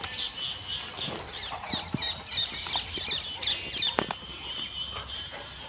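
Small birds chirping rapidly and continuously, thinning out near the end, with a single sharp click about four seconds in.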